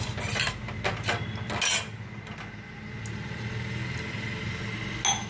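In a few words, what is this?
ladle and pot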